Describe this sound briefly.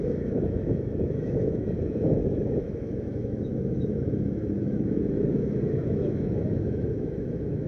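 A motorbike's steady low rumble, engine and road noise, as heard from a camera mounted on the bike while it rides slowly along a street.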